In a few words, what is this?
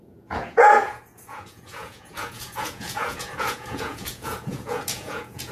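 dog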